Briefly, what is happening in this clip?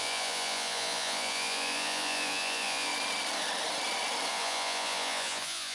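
Cordless drill-driver boring into a wooden board with a 25 mm spade bit.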